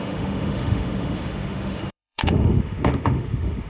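A steady low hum with a faint high chirp repeating about twice a second, which breaks off abruptly just after two seconds. After it come a few sharp knocks.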